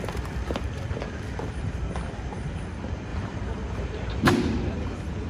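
City street background: a steady low rumble of distant traffic with a few faint clicks. A short snatch of a passing voice comes about four seconds in.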